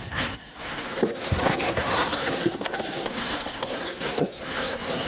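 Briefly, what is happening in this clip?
Hands rubbing and handling the cable and hose on a laser engraver's gantry, with a few light knocks and clicks. A faint steady hum comes and goes underneath.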